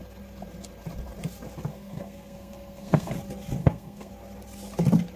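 Guinea pig scurrying about its cage: light patter of small feet with soft knocks, and three louder bumps about two and a half, three and a half and four and a half seconds in.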